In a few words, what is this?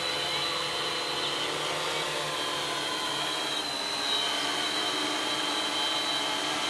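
drone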